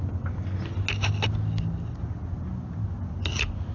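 A few light clicks and taps about a second in and one sharper click near the end, over a low steady hum.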